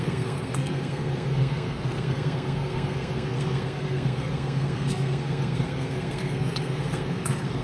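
Steady low machine hum, with a few faint light ticks as fries are handled in a stainless steel bowl.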